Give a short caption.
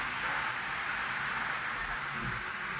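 Car road noise heard from inside the cabin while driving at speed through a road tunnel: a steady hiss of tyres and engine over a low rumble.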